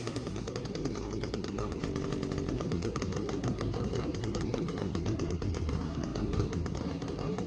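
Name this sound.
chainsaw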